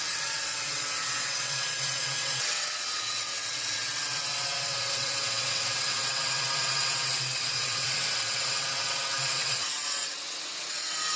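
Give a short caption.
Angle grinder with a thin cutting disc running and cutting notches into a square steel bar, its whine wavering as the disc bites.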